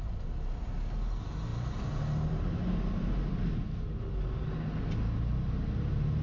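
Pickup truck engine and road noise heard from inside the cab as the truck pulls away and accelerates, growing slowly louder, the engine note climbing and dropping back a couple of times.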